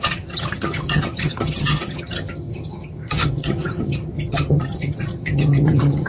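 Chopped potato and pumpkin pieces dropping into rice, lentils and water, heard as a run of irregular small plops and clicks.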